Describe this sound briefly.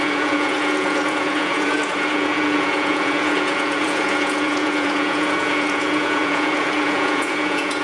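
Electric meat grinder running steadily with an even, constant hum, grinding meat and pushing the mince out through its grinding plate.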